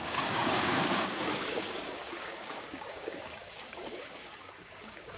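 Shallow seawater splashing and sloshing as a piece of filleted mackerel is rinsed by hand, with small waves lapping. It is louder for about a second near the start.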